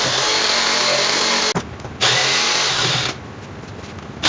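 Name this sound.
jigsaw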